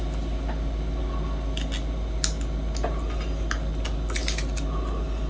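A handful of faint, scattered clicks and crackles of clear adhesive tape being pressed and smoothed across the back of a smartwatch by fingers, over a steady low hum.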